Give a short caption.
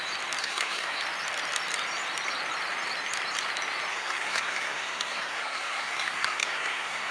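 Model train rolling along the layout's track: a steady rushing wheel-on-rail noise with many light clicks scattered through it.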